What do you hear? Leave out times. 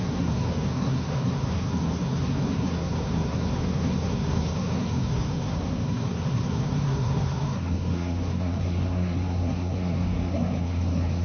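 Diesel-era medium-duty dump truck engine, a 1989 Ford F800, running steadily at idle.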